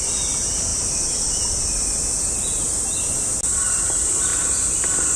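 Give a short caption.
Cicadas sounding in a steady, high-pitched summer chorus.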